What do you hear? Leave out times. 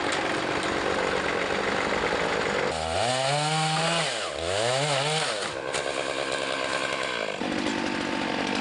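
Stihl chainsaw bucking a large oak log.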